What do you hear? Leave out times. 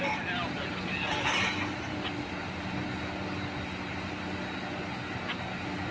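Steady low diesel drone of heavy mining machinery: a Tata Hitachi 1900 hydraulic excavator working beside a haul truck.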